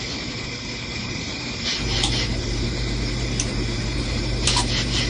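Brief water splashing as a dwarf caiman lunges at a fish, then a steady low hum from about one and a half seconds in, with a few short, sharp clicks scattered through it.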